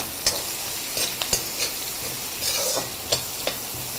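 Onions and capsicum frying gently in a steel kadai, a faint sizzle, while a metal spatula stirs them and clinks against the pan several times at uneven intervals.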